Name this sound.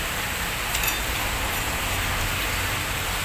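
spoon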